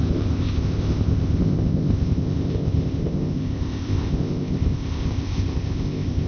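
Wind buffeting the microphone: a steady, loud low rumble with a fainter hiss above it.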